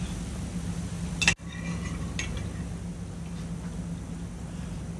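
Light clinks of cutlery against dishes over a steady low hum, with one sharp click about one and a half seconds in.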